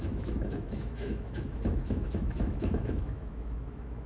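A metal scraping blade rasping over the side of a plaster mold in a quick run of short, uneven strokes, taking off a dried drip of plaster.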